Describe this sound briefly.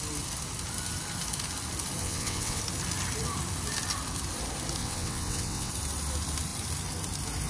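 Tomahawk steak sizzling steadily as it cooks over high heat.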